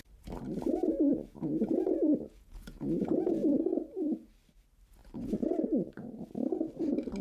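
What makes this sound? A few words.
duck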